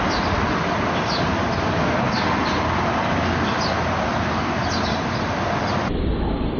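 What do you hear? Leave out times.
Small birds chirping in the background.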